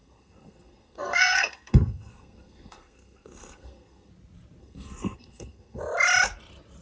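Domestic cat meowing twice, each meow about half a second long and several seconds apart, with a dull thump just after the first.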